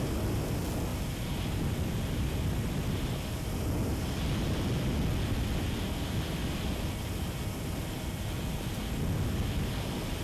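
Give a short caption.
A Mini Skywalker FPV plane in flight, heard through its onboard camera's microphone: loud, steady wind rush mixed with the electric motor and propeller noise.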